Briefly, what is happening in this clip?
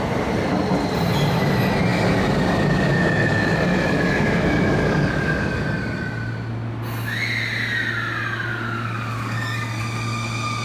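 A Sotetsu electric commuter train's motor whine falls in pitch as it brakes.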